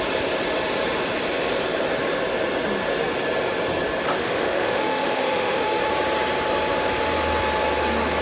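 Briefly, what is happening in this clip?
Handheld hair dryer running steadily: an even rush of blown air with a thin, steady whine.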